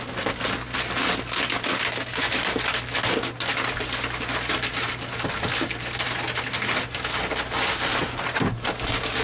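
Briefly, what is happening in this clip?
A mailer bag being opened and handled: irregular crinkling and rustling of bag material, with a few sharper crackles.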